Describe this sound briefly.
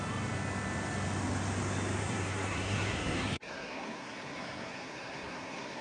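Steady rushing water noise of heavy rain and floodwater on a waterlogged street.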